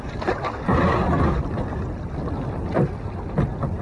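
Kayak paddle strokes splashing the water, with a few sharp knocks, the loudest about three seconds in and another near the end, over a low wind rumble on the microphone.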